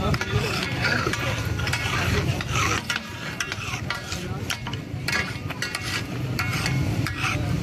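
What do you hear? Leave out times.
Several metal spatulas scraping and clattering fast on a large flat tawa griddle as dal is stirred and spread in hot oil, with the dal sizzling underneath.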